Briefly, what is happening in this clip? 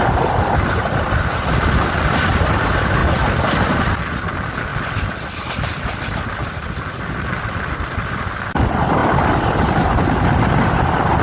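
Passenger train running on the line, heard from aboard: a steady rumble and rush of wheels on the rails.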